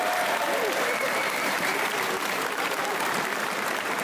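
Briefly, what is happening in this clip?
Crowd applauding steadily, with scattered shouts and voices over the clapping.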